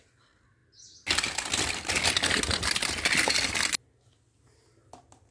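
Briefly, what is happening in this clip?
Small plastic toy kitchen pieces clicking and tapping as they are handled and set down.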